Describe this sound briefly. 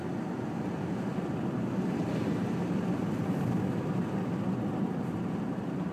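Cabin sound of a 2011 Kia Optima SX's 2.0-litre turbocharged four-cylinder driving.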